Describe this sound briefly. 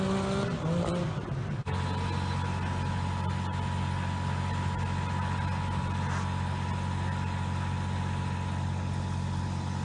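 Snowmobile engines revving at a drag-race start.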